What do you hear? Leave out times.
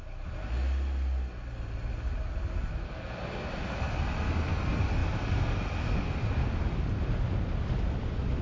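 Car engine running steadily with a low rumble and a constant hum while the car is almost at a standstill.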